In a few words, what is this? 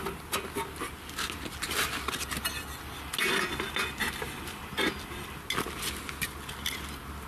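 camp grill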